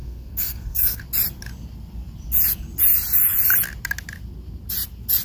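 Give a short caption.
Aerosol spray paint can sprayed in many short hissing bursts, in quick clusters.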